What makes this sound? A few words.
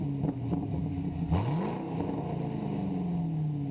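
car exhaust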